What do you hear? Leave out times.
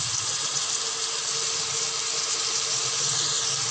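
Sliced onions and browned chicken sizzling in hot oil in a metal pot.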